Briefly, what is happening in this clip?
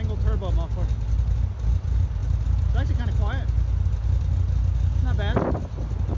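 Engine of an open tube-frame sports car idling steadily with a low, loud note, with people talking over it.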